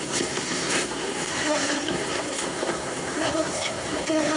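An insect buzzing close by, a steady hum that comes in about one and a half seconds in, over scattered clicks and crunches of someone chewing a lettuce wrap.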